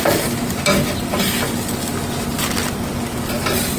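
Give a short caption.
Marinated portobello mushrooms sizzling on hot grill grates, while a metal spatula scrapes under them and clicks against the grates as they are lifted off, at irregular intervals.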